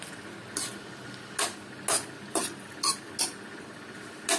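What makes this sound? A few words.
ladle and wok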